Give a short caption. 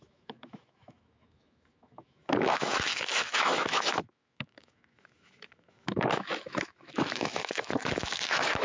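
Crackling, scraping rustle of the phone's microphone rubbing against a long-haired cat's fur. It comes in bursts.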